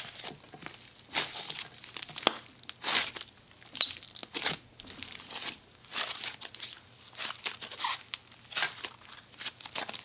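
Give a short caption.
Glossy slime with a large amount of polymer clay being squished and folded by hand, giving sticky, sizzly crackling clicks and pops.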